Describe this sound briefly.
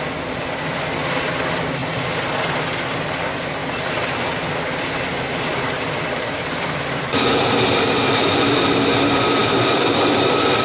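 Single jet engine of an F-35C running steadily at low power, a high whine over a broad rushing noise.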